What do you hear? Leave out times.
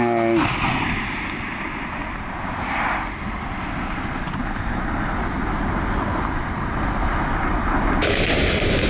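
Skis of a ski trikke sliding and scraping over icy, hard-packed snow on a downhill run, with wind rushing over the camera microphone.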